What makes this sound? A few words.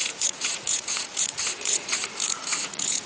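pocket watch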